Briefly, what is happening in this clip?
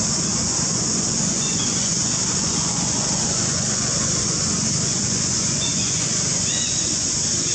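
Steady high-pitched drone of insects.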